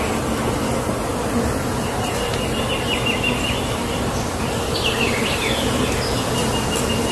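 Honeybees buzzing over an open hive, a steady droning hum. A high, falling chirp of a bird call comes twice, near the start and about five seconds in.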